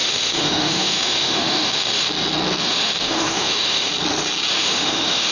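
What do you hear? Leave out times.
Metal fabrication work in a run of short takes: power-tool cutting and grinding, and arc welding.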